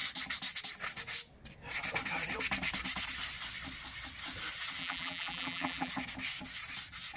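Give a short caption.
Sanding block rubbed quickly back and forth over a horse's hoof wall, smoothing and finishing the hoof.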